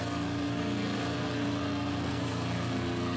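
Metal band playing live, with distorted electric guitars holding a loud, steady, ringing chord and little drumming.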